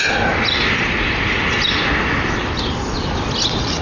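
A few faint, scattered bird chirps over quiet background noise, with a short hissing burst right at the start.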